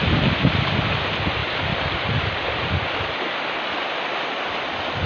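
A shallow river rushing steadily over a stony bed, a constant hiss of water. Wind buffets the microphone in low rumbling gusts during the first half, drops away for a couple of seconds, and picks up again near the end.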